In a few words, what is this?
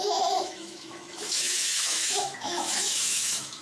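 water tap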